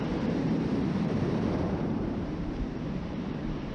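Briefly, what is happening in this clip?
Ocean surf breaking and washing on the beach, with wind on the microphone.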